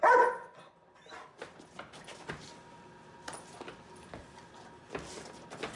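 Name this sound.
dog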